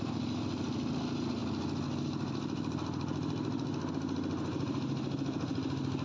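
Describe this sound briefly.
Small diesel engine of a one-bag concrete mixer running steadily at an even speed.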